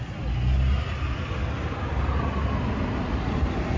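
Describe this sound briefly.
Road traffic: a vehicle going by.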